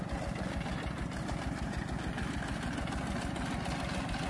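Small 7-horsepower engine of a walk-behind grass-cutting machine running steadily with an even, rapid pulse while it mows grass.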